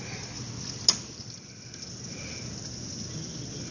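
Heavy rain falling steadily on a lawn, driveway and parked cars, an even hiss, with one sharp click about a second in.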